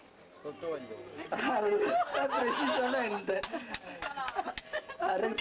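Several people talking over one another and laughing, the chatter of a group around a table, with a sharp click right at the start.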